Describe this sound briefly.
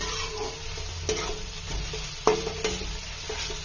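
Chopped vegetables stir-frying in oil in a kadhai: a steady sizzle, with a steel spatula scraping through them and knocking sharply against the pan several times.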